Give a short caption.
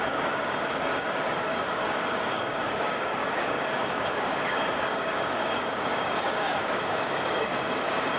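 Steady helicopter cabin noise in flight: a constant rush with an unchanging turbine whine.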